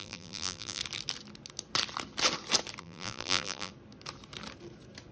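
Foil wrapper of a Topps Big League baseball card pack being torn open and crinkled by hand: a run of crackly rips and rustles, loudest about halfway through, then fading near the end.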